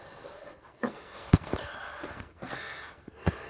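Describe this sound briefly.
Handling noise of a hand-held phone: several sharp knocks and rubbing against the microphone, with close breathing in between.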